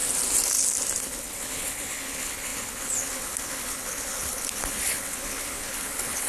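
Honey bees buzzing around their hives, a faint steady hum, with two small sharp clicks about three and four and a half seconds in.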